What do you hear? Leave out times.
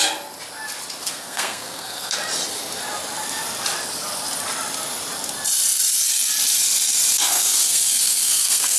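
Raw chicken breasts sizzling on a hot grill grate.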